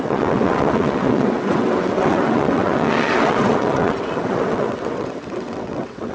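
Wind gusting across the microphone, a loud rushing that swells to a peak about halfway through and eases off near the end.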